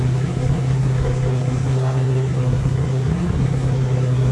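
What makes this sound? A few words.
UTV engine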